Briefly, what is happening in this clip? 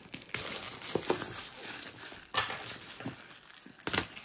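Cellophane shrink-wrap being peeled and torn off a cardboard jigsaw puzzle box, crinkling irregularly with a few sharper crackles.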